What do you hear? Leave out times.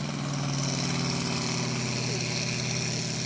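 Early M4 Sherman tank's air-cooled radial aircraft engine running as the tank drives.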